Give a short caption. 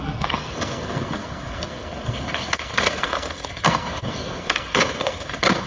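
Skateboard wheels rolling on concrete, with sharp clacks of the board being popped and landed in flat-ground tricks.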